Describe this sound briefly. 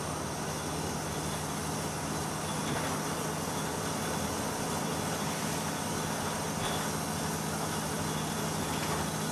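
Volvo B6BLE single-deck bus on the move, heard from inside the passenger saloon: a steady diesel engine drone with road noise.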